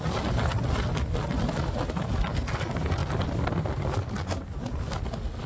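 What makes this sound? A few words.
wind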